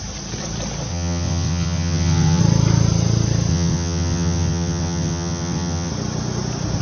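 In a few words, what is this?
vehicle engine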